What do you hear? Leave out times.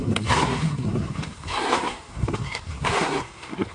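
Water splashing and sloshing as a bucket is scooped through shallow muddy water and the water flung out, bailing the pool.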